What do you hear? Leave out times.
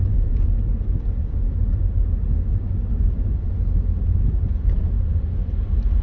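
Low, steady rumble of a car driving on city streets, heard from the car itself, with a few brief thumps.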